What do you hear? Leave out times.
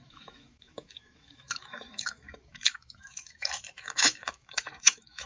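Close-miked eating sounds of a person chewing and biting chicken coated in mumbo sauce: many irregular sharp mouth smacks and clicks.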